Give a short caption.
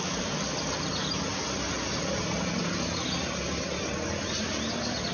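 Steady low rumble of distant road traffic with a faint hum.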